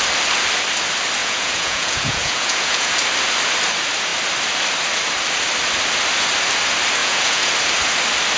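Heavy downpour: dense, steady rain hiss. There are two brief low thumps, one at the very start and one about two and a half seconds in.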